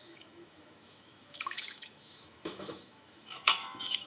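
Water splashing and dripping into spice paste in a metal kadai, then a steel spatula stirring and scraping the pan, with one sharp, briefly ringing clink of spatula on pan near the end.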